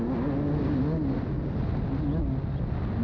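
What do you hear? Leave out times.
Two-stroke motocross bike engine, a Suzuki RM 125, revving hard on the track. Its pitch rises and falls as the throttle is worked.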